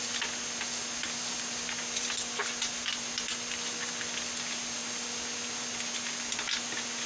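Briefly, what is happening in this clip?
Small, irregular clicks and taps of a screwdriver and fingers on the plastic screen bezel of a Dell Vostro 1500 laptop as the bezel screws are unscrewed and taken out, over a steady low hum.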